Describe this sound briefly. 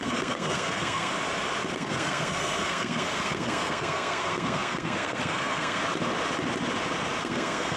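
Fireworks display.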